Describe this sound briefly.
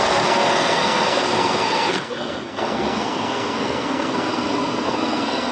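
Power drill driving a homemade jet-drive pump: a high, steady whine over the rush of the water jet.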